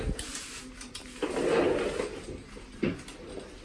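Rustling of denim jeans being pulled up and rolled above the knees, with a few soft knocks of handling.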